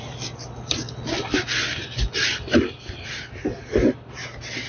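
Handling noise at a rack of Flojet pumps: rubbing and scraping of hoses and plastic fittings with several dull knocks, over a steady low hum.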